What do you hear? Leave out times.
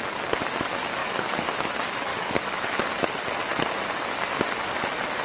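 Heavy rain pouring onto wet streets and pavement: a dense, steady hiss of falling water, with frequent sharper splashes of nearby drops.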